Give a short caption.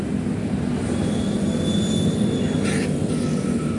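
Motorcycle engine running while riding.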